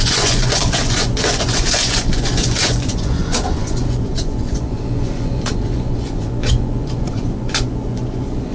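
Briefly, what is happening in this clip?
Trading cards being handled: card stock sliding and rustling.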